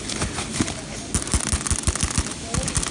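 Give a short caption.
Fingers tapping the top 'bell button' of a vintage trucker cap, a button that sounds when it is knocked.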